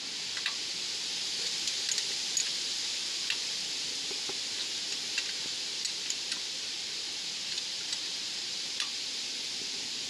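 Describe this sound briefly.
A wrench clicking now and then on the exhaust header bolts as they are tightened down, over a steady high-pitched hiss.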